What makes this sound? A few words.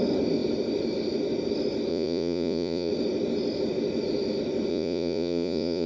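hum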